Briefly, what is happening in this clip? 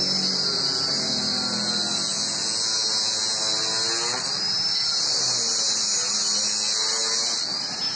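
Handheld angle grinder with a cut-off disc cutting steel angle bar, its motor whine repeatedly dipping in pitch under the load of the cut and picking up again.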